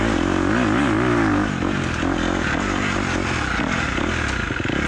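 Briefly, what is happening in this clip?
Husqvarna 300 TPI two-stroke enduro motorcycle being ridden, heard from a mount on the bike, its engine revving up and down over and over.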